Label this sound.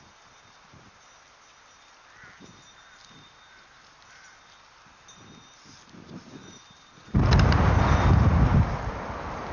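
wind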